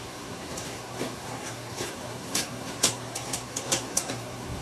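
Brass motherboard standoffs being screwed by hand into a PC case's motherboard tray: a run of small, irregular metallic clicks and ticks, thickest around the middle.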